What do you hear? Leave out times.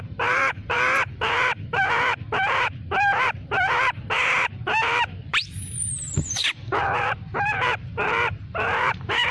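Baby macaque crying in distress.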